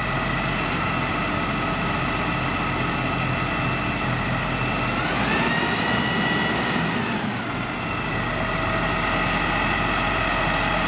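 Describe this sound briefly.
Diesel engine of a Peterbilt 340 crane truck running steadily and driving the crane's hydraulics, with a steady whine over the engine rumble.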